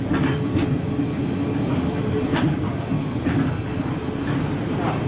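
JR East E6 series Shinkansen cars rolling past on the rails: a steady rumble of wheels on track, broken by a few sharp clicks and knocks from the wheels, bogies and rail joints.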